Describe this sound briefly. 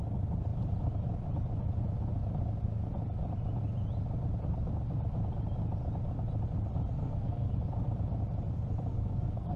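Small outboard motor on a jon boat idling steadily, a low even hum that does not change.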